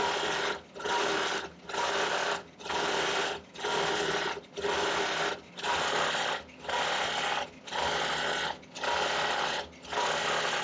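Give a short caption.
Computer-guided longarm quilting machine stitching a Greek key pattern.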